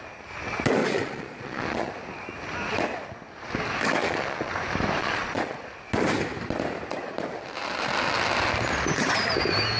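A 500 gram repeater firework cake (World Class Evil Clown) firing shells one after another: a string of sharp launch reports and bursts, the loudest about a second in, with hissing washes between shots and a brief falling whistle near the end.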